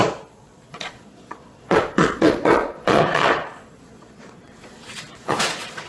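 A manual staple gun shooting a staple into the wooden seat board at the start. About two seconds in comes a quick run of four sharp clacks and knocks as the staple gun and a hammer are handled on a wooden table, then upholstery fabric rustling as it is pulled over the seat.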